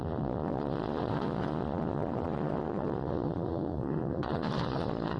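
Battle soundtrack of artillery and gunfire: a dense, steady din of firing in which no single shot stands out.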